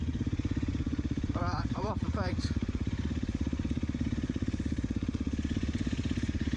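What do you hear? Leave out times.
Husqvarna enduro dirt bike engine running steadily at low revs while being ridden off-road.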